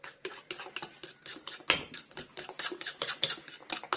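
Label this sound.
spoon in bowl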